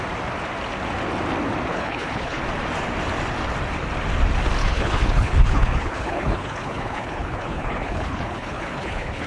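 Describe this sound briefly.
Wind on the microphone over the steady rush of waves.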